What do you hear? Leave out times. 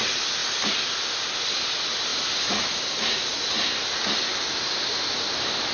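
Steady steam hiss from narrow-gauge K-28 steam locomotive 473.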